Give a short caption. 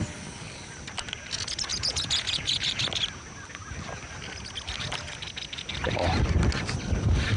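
Fishing from a boat: a fishing reel ticks quickly as a surface lure is retrieved.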